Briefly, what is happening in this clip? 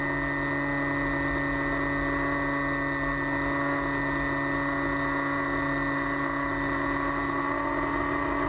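An FPV flying wing's motor and propeller, heard from on board.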